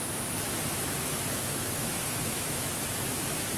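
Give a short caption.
Small waterfall cascading over rocks: a steady, unbroken rush of falling water with a strong high hiss.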